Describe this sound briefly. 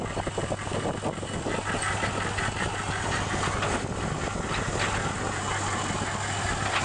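Truck-mounted borewell drilling rig running as it drills: a steady low engine drone with a continuous mechanical rattle over it.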